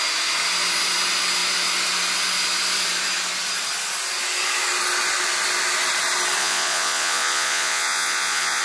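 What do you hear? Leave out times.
Vacuum cleaner running steadily.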